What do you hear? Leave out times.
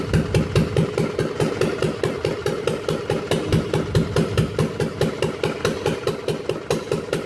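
Ruston & Hornsby 1VSH single-cylinder diesel engine running at its first startup, with a rapid, even firing beat.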